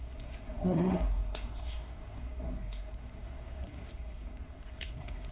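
Stainless steel watch bracelet links scraping briefly about half a second in as the bracelet is flexed and unfolded, followed by two light metallic clicks.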